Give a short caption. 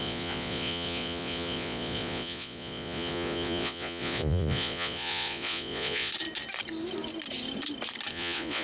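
Hand tools working on a metal bandsaw's drive wheel and gearbox: scattered metallic clinks and taps of a hammer, punch and pliers on steel.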